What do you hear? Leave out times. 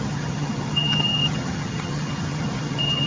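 Suzuki Alto Works HA36S's 660 cc turbo three-cylinder idling steadily, heard from inside the cabin.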